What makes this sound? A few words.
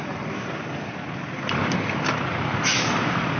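motor vehicle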